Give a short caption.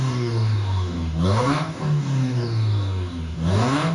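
2018 Subaru WRX's turbocharged 2.0-litre flat-four, Stage 2 tuned, revved through an open downpipe with no catback fitted: three blips, each climbing sharply and sinking back toward idle, with a thin high whistle falling away after each.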